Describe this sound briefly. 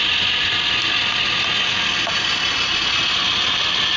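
Kato HO-scale Alco C425 model diesel locomotive with a sound decoder running along the track, hauling cars: a steady mix of simulated diesel engine sound and the model's running mechanism.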